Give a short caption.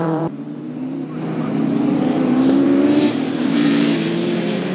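Rally cars accelerating hard, the engine note climbing and dropping back with each quick upshift, over several separate passes. Among them are a Subaru Impreza WRC and a Mk1 Ford Escort.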